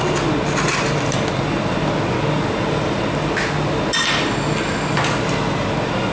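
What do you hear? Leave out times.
A steady low hum with a few sharp clinks.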